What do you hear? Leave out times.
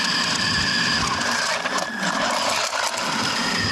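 Small electric motors and gearboxes of two toy RC cars whining under load as they pull against each other on a tow chain, with tyres scrubbing on concrete.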